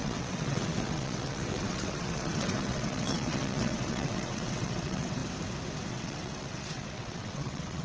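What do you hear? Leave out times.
Passenger train coaches rolling past close by: a steady rumble of wheels on the track that slowly fades as the last coach goes by and the train moves away.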